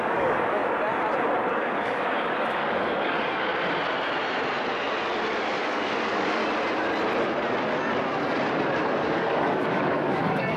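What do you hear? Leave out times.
Formation of military jets flying overhead, a steady jet engine noise with no breaks. Crowd voices can be heard underneath.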